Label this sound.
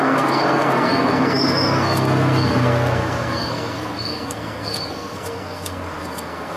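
cricket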